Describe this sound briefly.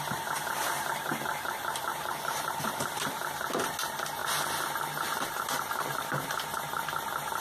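Bernhardt hot air (Stirling-type) model engine running steadily on its first run, its crank and flywheels making a fast, even mechanical patter.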